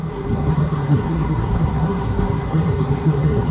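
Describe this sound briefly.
Steady motor-driven fan drone with a low hum, as from bench equipment running on a repair bench.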